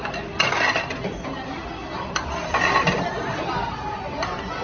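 Ceramic sushi plates clinking as they are taken off a stack one at a time and slid into a Kura Sushi table's plate-return slot, several sharp clinks with a short ring, a second or two apart. Restaurant chatter goes on underneath.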